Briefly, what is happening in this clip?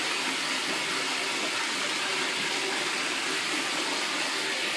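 Bathtub tap running, a steady rush of water.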